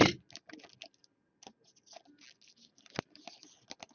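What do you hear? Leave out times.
Foil trading-card pack crinkling and being torn open, with the cards inside slid out.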